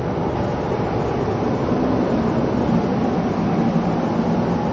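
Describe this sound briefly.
Steady city street noise, like traffic passing.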